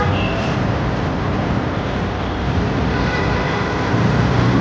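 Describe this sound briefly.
Road traffic at a busy junction: a steady rumble of engines.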